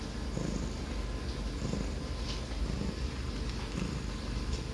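Russian blue cat purring close up. The purr is faint and rises and falls about once a second with its breathing, then cuts off suddenly near the end.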